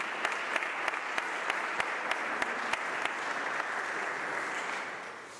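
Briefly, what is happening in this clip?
Audience applauding, with one person's sharp claps standing out close to the microphone.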